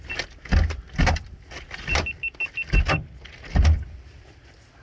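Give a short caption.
Large blue catfish thrashing in a landing net on a boat deck.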